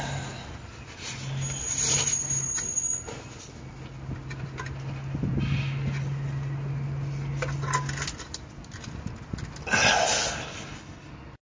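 A ratchet with a crow's foot spanner is being forced against a seized fuel vaporizer fitting under a van, which won't undo. Scattered tool clicks and handling scrapes sound over a steady low hum that stops about two-thirds of the way through, then a short rustle near the end.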